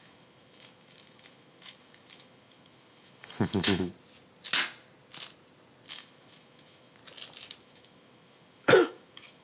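Scattered light clicks and rustles of small plastic items being handled, with a toddler's short vocal sound about four seconds in, a sharp crack just after it, and another short loud sound near the end.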